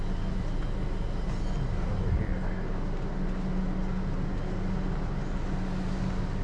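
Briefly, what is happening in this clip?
Steady background noise of an indoor market hall: a constant low hum with a rumble underneath, unbroken and with no distinct events.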